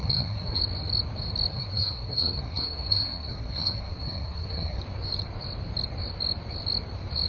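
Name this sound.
cricket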